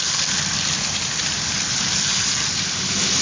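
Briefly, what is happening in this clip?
Garden hose spray nozzle on a shower pattern spraying water into a plastic bucket packed with cedar branches: a steady rushing hiss that starts abruptly.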